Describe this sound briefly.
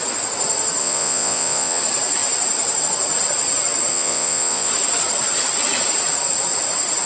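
Insects droning steadily in forest, one unbroken high-pitched whine with a few faint short sounds now and then.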